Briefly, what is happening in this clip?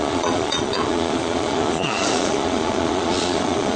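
A few light metal clinks and scrapes as a metal tube is offered up against a motorcycle's rear subframe, over a steady fan-like hum.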